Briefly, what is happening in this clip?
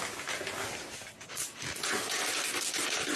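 Crinkly plastic treat bag being rustled and shaken to lure kittens out, in short crackling bursts.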